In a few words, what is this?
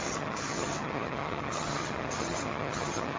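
spray paint can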